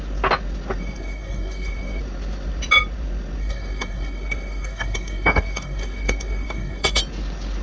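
Scattered small clicks and taps of a spoon and a small glass against a glass mixing bowl as dry powders are added to crumbs and stirred. The loudest is a single ringing glass clink about two and a half seconds in, with another ringing clink near the end.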